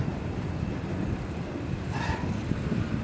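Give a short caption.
Container freight wagons rolling past on the rails: a steady rumble of steel wheels on track, with irregular clacks as the wheels cross rail joints.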